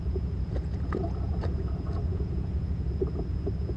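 Steady low rumble of wind and water around a fishing kayak, with a few faint, scattered clicks and taps.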